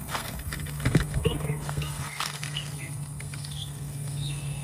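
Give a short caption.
Rustling leaves and snapping stems as tomatoes are picked by hand off the vine.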